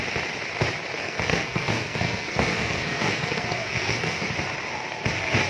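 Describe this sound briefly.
Fireworks display: a dense, continuous crackling and popping of firecrackers and aerial shells bursting overhead, with frequent sharper bangs.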